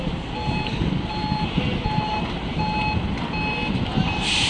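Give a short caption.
Large diesel cargo truck reversing.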